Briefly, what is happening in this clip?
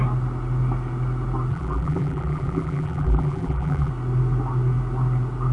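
Cat D5 dozer's diesel engine running with a steady low hum, heard from inside the operator's cab.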